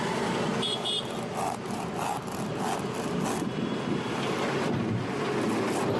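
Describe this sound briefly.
A knife shaving and slicing layers of rubber off a piece of old tyre, a continuous rough scraping.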